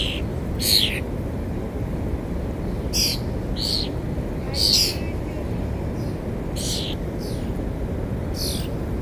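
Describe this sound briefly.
Northern cardinal giving sharp chip calls.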